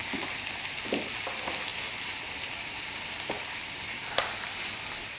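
Celery and onion sizzling steadily in a frying pan as their cooking liquid reduces, with a few short clicks of a utensil against the pan.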